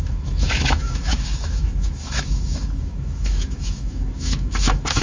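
Tarot cards being shuffled and handled: soft, scattered flicks and rustles, coming thick and fast near the end.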